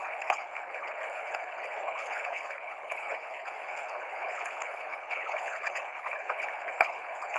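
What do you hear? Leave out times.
Double-bladed kayak paddle stroking through seawater: a steady watery splashing and rushing, with scattered sharp clicks and knocks.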